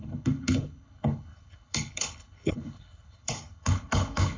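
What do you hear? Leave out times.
Tools and small metal parts handled on a workbench: scattered clicks and knocks.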